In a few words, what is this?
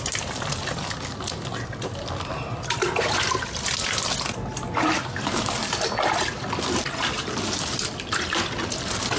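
water pouring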